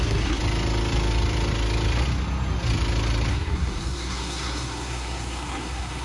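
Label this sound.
combine engine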